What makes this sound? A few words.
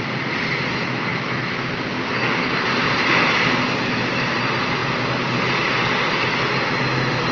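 jet engine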